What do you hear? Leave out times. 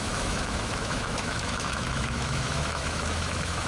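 Street traffic: cars' engines running at low speed and their tyres rolling over a pothole filled with loose crushed stone on a wet road. The sound holds steady, with faint scattered clicks over a low engine hum.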